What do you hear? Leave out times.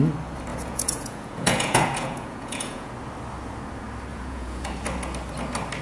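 Metal clicks and rattles from a BMW car door lock cylinder and its pick tools being handled in a practice mount.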